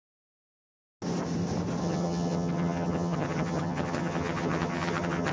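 Silent for about a second and a half, then a motorboat under way cuts in suddenly: a steady low engine hum under heavy wind buffeting on the microphone.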